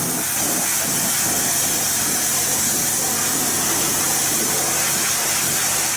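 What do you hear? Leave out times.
Hot-water pressure washer jet spraying against an excavator's steel side panel: a loud, even hiss with a steady engine running underneath.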